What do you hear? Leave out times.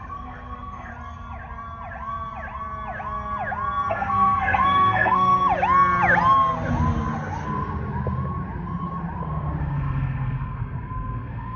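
Fire engine siren (2014 Smeal Sirius pumper) in a rapid yelp.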